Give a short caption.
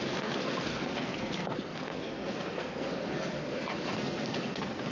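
Footsteps of a group walking on a dirt and gravel path: many irregular crunching steps over a steady noisy background.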